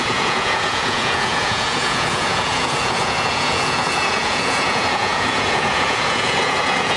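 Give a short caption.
A level-crossing bell rings in steady repeated dings.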